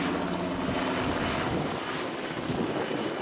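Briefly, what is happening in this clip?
Airbus NH90 TTH military helicopter's twin turboshaft engines and rotors running at high power as it lifts off, with a high steady turbine whine.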